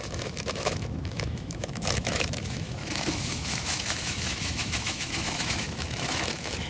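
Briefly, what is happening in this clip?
Dry groundbait pouring from its packet into a plastic bucket, the packet crinkling and rustling as it is shaken out and handled. Wind rumbles on the microphone underneath.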